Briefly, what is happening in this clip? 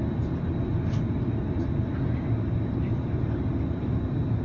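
Airliner cabin noise during descent: the steady low drone of the jet engines and airflow heard from inside the passenger cabin, with a faint steady high whine above it.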